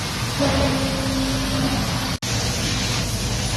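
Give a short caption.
TRUMPF TRUMATIC L 2510 CNC laser cutting machine running.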